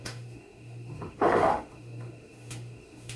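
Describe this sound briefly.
Light clinks and taps of a spoon and dishes while a cabbage salad is seasoned.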